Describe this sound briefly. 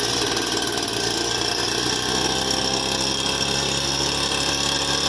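Gas-powered backpack leaf blower running steadily at high throttle: the engine drone and the rush of air from the tube hold a near-constant pitch and level.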